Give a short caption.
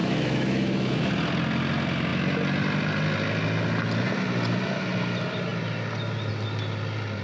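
Off-road 4x4's engine pulling hard under load, its pitch rising and falling with the throttle.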